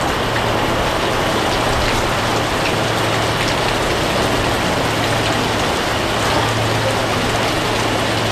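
Steady rain falling, an even hiss, with a low steady hum underneath.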